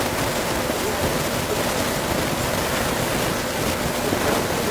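A steady rushing background noise with no distinct events.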